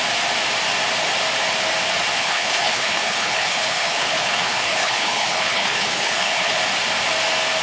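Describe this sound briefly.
Raimann saw running steadily: a loud, even machine noise with a faint steady tone underneath, unchanging throughout.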